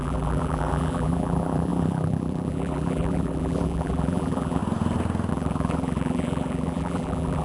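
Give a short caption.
Motorcycle engine running under way.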